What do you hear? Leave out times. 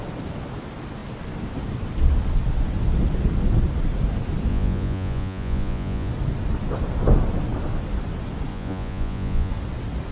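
Steady rain with thunder rumbling several times.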